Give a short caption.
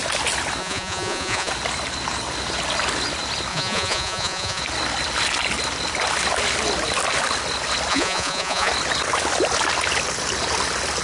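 Muddy paddy water sloshing and splashing as wooden leveling rakes are pushed and dragged through a flooded rice field, puddling and smoothing the soil before transplanting.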